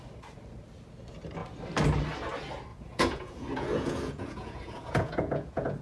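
A pair of panelled wooden doors being opened: a rubbing swish about one and a half seconds in, a sharp click about a second later, then a run of small knocks and rattles.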